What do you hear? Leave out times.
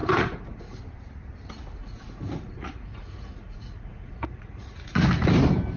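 An aluminium straight-edge saw guide being slid and set against a wooden butcher-block countertop: scattered rubs and knocks.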